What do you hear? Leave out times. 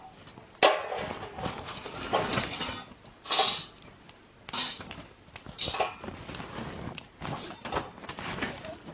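A nylon stuff sack rustling as the folded parts of a titanium folding tent stove are pulled and shaken out, with sharp metallic clinks and knocks as the thin titanium plates and pipe strike each other and drop onto the snow.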